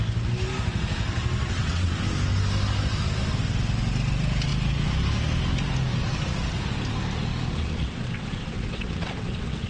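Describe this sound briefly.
Battered durian and champedak pieces deep-frying in a wide wok of hot oil: a steady sizzle of bubbling oil over a continuous low rumble.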